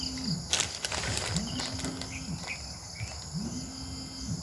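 A mobile phone vibrating with an incoming call: three low buzzes of about a second each, roughly two seconds apart, over the steady chirring of crickets. A few light handling clicks come about half a second in and near the end.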